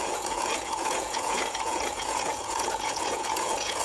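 Comandante C60 hand coffee grinder being cranked steadily, its burrs making a continuous grinding noise.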